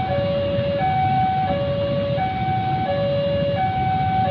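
Railway level-crossing warning alarm sounding an alternating high-low two-note tone, each note about two-thirds of a second long, as a passenger train passes. Underneath is the low rumble of the train and idling motorcycles.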